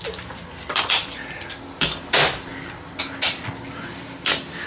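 Plastic squeeze bottle of mayonnaise handled at a wooden table: a scattered series of short, sharp clicks and knocks, the loudest near the middle and again about a second before the end.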